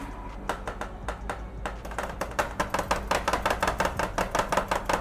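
Two metal spatulas chopping blueberries on the chilled steel plate of a rolled ice cream pan, metal clacking on metal. The strikes are sparse at first, then come fast and steady, several a second, from about two seconds in.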